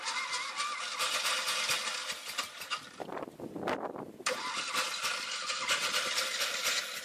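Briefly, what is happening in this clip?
Car engine being cranked over by its starter.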